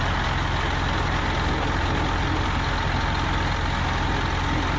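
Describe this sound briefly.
Isuzu NPR truck's diesel engine idling with a steady low hum.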